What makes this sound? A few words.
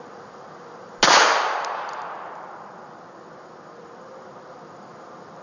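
pistol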